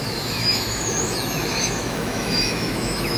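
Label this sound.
chirps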